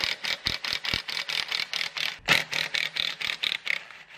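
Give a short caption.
Compact cordless impact driver run in several bursts, backing out the bolts of a clutch pressure plate.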